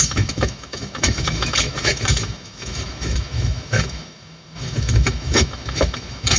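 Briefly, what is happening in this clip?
Plastic phone holder mount being clamped onto a car's rear-view mirror by hand: a string of small irregular clicks, taps and rattles.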